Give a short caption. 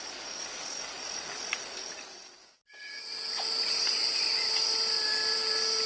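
Steady high-pitched chorus of forest insects, pulsing rapidly without a break.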